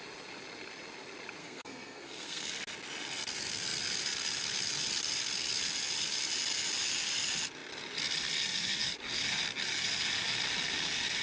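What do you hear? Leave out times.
Wood lathe running while a gouge cuts across the face of a spinning ash bowl blank.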